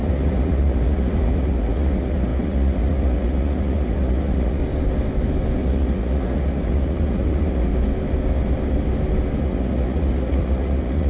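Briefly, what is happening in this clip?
Car driving slowly, heard from inside the cabin: a steady low rumble of road and engine noise with a faint constant hum.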